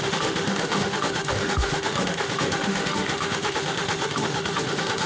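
A small motor driving the rollers of a miniature model roller machine, running steadily with a fast, even rattle.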